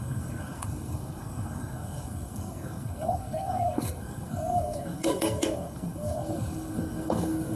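Metal spoon clinking and scraping against an aluminium rice pot and a steel plate while boiled rice is served out: a few sharp clinks, the loudest three close together about five and a half seconds in and two more near the end. Birds call faintly in the background.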